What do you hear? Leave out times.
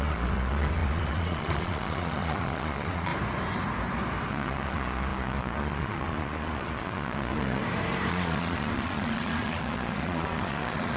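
Steady road traffic from cars and a bus running close by: a constant rumble.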